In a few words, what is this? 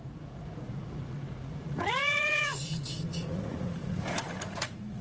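cat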